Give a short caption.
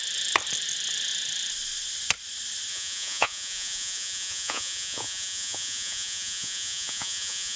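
Steady high-pitched chorus of forest insects, with scattered sharp knocks of a knife splitting a stick into kindling on a wooden log.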